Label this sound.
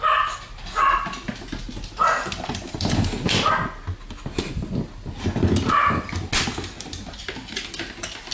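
dog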